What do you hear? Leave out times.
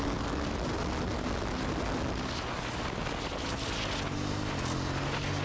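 Motorcycle engine running while riding, its note stepping up and down several times, with wind buffeting the microphone.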